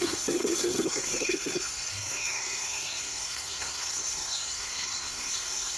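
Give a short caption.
Insects chirping steadily in a high, evenly pulsing trill, with a few short bird chirps and two brief buzzing trills.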